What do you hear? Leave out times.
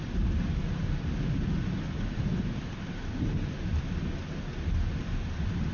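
Thunder rolling over steady rain.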